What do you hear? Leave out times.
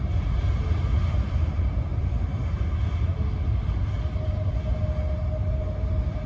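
Freight train cars rolling across a rail viaduct: a steady low rumble of wheels on rail with squealing wheels.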